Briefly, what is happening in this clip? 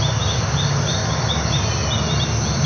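Chorus of insects chirping in rapid, steady pulses, with occasional short falling calls from other night animals and a few light clicks over a low rumble.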